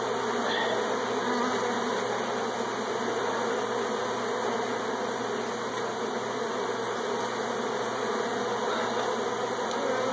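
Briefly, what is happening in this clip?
Honey bees buzzing steadily around opened hive comb.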